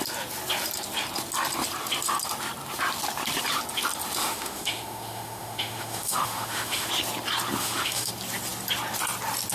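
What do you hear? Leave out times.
A Siberian husky and a shaggy black dog play-fighting: short, scattered bursts of play-growling and whining.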